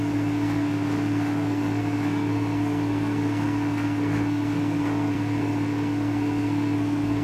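Boom truck's engine idling steadily, an unbroken hum with one strong steady tone.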